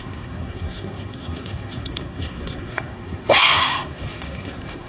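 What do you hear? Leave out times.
Small knife cutting and scraping along a raw eel as its skin is sliced and peeled.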